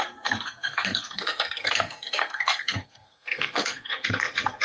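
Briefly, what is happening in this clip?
Typing on a computer keyboard.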